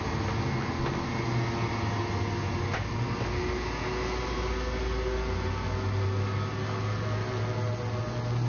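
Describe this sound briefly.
Road traffic: vehicle engines running steadily.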